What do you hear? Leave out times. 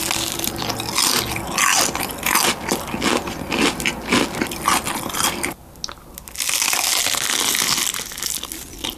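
Close-up chewing of very crispy Kyochon rice fried chicken, with loud crunching of the crust.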